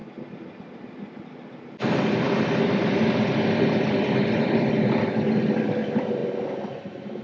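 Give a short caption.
Tractor engine and machinery running, heard from inside the cab, a steady noise with a low engine hum.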